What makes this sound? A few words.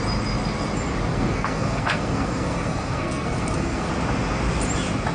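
wooden furniture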